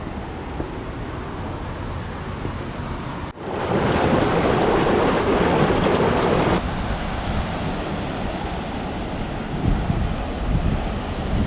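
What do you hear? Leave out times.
Steady rushing noise of wind on the microphone over flowing water in a gorge.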